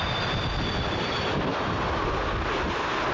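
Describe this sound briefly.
Aer Lingus Airbus A330's twin jet engines on final approach, a steady rushing that grows louder and deeper as the airliner passes close.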